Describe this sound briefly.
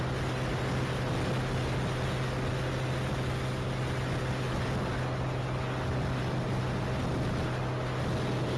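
Wind buffeting a handlebar-mounted camera's microphone at highway speed, loud and steady, over the motorcycle engine's constant hum at cruise.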